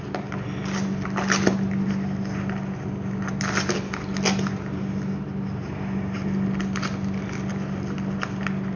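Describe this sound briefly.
A dog chewing and tearing at the wrapping paper of a present, with irregular bursts of paper crinkling and crackling over a steady low hum.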